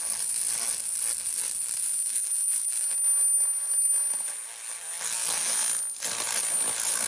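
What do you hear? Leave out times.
100 W pulsed laser cleaning machine ablating carbon deposits off engine valves in a cylinder head. It makes a dense, irregular crackling hiss over a steady high-pitched whine, swelling and fading.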